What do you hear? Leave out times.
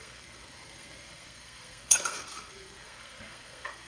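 Spice jars and their lids being handled and set down on the countertop.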